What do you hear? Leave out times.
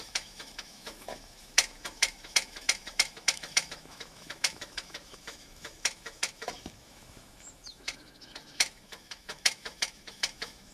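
Hand fuel-priming pump on the Saurer Berna truck's diesel engine being worked by hand to prime the fuel system before a cold start.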